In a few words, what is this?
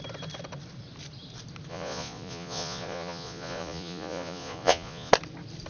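clicks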